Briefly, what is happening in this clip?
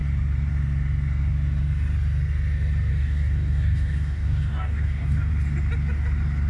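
Polaris buggy's engine running steadily under way, heard loud from on board.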